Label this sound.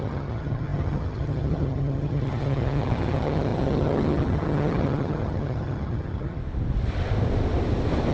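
ocean waves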